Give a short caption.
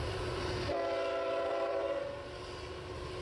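Covered hopper cars of a freight train rolling past on steel wheels with a steady squeal.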